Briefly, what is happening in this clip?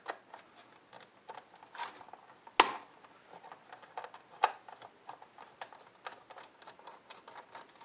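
A hand screwdriver backing screws out of a plastic thermo-electric dehumidifier housing: fine rapid squeaky ticking of the turning screws, broken by sharp clicks and knocks of the tool and parts.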